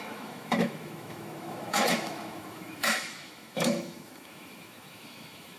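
Hand pop-rivet gun squeezed on a steel quad gutter, giving four sharp snaps about a second apart as the rivets set and their mandrels break. The loudest snap rings briefly in the sheet metal.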